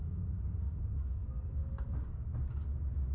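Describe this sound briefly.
KTM-19 tram running along the line, heard from inside the car: a steady low rumble of motors and wheels on the rails, with scattered clicks and knocks.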